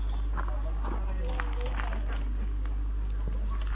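Low voices of people nearby and a few footsteps on a rocky path, over a steady low rumble.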